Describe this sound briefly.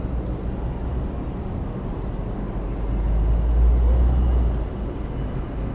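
City street traffic noise: a steady wash of passing vehicles with a low rumble.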